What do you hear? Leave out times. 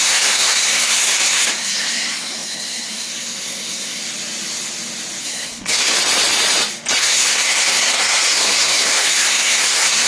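Everlast 62i plasma cutter on a CNC table cutting metal plate.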